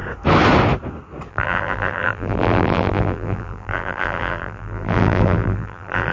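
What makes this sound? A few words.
air on microphone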